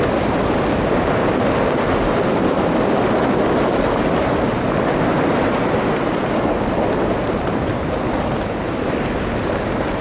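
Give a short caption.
Waves and rough water washing steadily, swelling and easing, with wind buffeting the microphone.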